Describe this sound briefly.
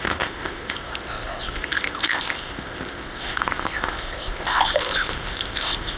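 Water splashing and dripping as pieces of hilsa (ilish) fish are rinsed by hand in a plastic bucket and basin.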